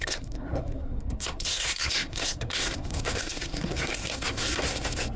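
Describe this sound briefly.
Earphone packaging being handled and opened by hand: a few sharp clicks and taps.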